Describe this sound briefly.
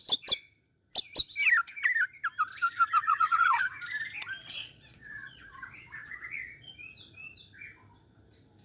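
White-rumped shama singing.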